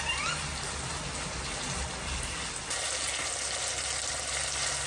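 Minced meat and tomato sauce sizzling in a frying pan as it is stirred: a steady, even hiss. A short rising squeak sounds about half a second in.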